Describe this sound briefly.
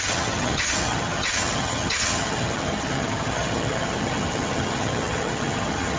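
JCB 140 tracked excavator's diesel engine running steadily while the boom and bucket work.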